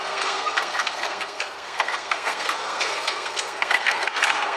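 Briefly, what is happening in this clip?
Metal scraping, clanking and rattling as a diesel exhaust downpipe and its heat shield are forced up into place past the surrounding heat shields.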